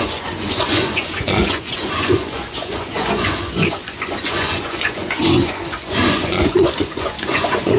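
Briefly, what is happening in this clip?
Pigs grunting: short, low grunts coming irregularly, among small clicks and rustles.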